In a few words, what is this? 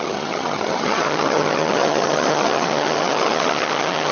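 ocean waves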